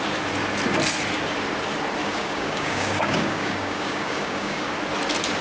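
Coffee capsule sealing machine running with a steady low hum, punctuated by three sharp mechanical knocks from its sealing press and tray mechanism.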